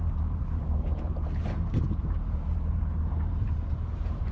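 Wind buffeting the microphone and sea water moving past the hull of a sailboat under way, over a steady low rumble, with a few faint clicks about two seconds in.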